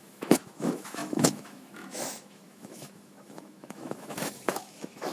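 Whippet puppy asleep on a fleece bed, giving a scatter of short, irregular snuffles and rustles, with a couple of sharp clicks in the first two seconds.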